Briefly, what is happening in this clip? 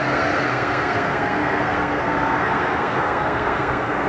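Airbus A220-300's Pratt & Whitney PW1500G geared turbofan engines at takeoff thrust through the takeoff roll and lift-off: a steady, loud jet roar.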